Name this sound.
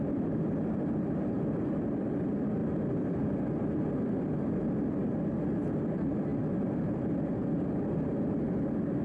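jet airliner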